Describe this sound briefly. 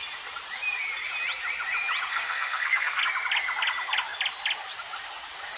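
Wild birds chirping and trilling in short, repeated calls over a steady high-pitched drone.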